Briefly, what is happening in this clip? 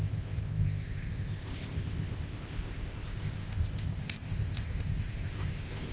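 Wind buffeting the microphone over the steady wash of small waves breaking on a pebble shore.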